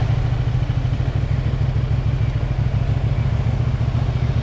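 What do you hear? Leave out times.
Honda VT250F Integra's liquid-cooled 90-degree V-twin engine running steadily while the motorcycle is ridden.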